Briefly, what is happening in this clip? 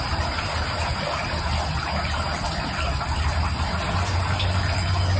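Steady background hiss with a low hum underneath.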